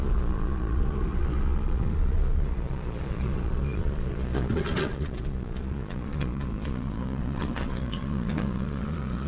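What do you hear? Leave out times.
Steady low rumble of street traffic.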